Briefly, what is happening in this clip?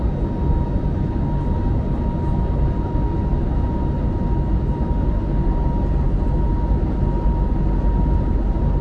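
Airbus A321neo cabin noise in flight: a steady, loud rush of airflow and engine noise, with a constant thin high tone running through it.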